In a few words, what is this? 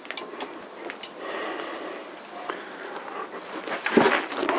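brake lever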